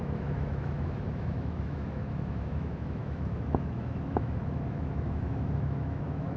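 Steady low engine hum, with two short sharp clicks near the middle.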